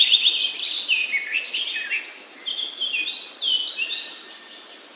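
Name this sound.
bird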